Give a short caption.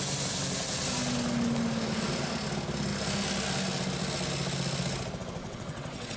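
Multifunction forage chopper, driven by a 7.5 hp petrol engine, running loudly while it grinds corn cobs.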